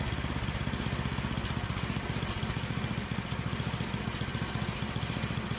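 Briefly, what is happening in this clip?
8 hp Tecumseh engine of a Yard Machines snowblower running on its newly replaced carburetor.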